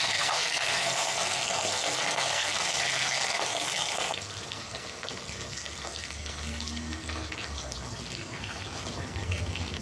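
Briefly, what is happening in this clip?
Vegetable slices frying in hot oil in an iron kadai.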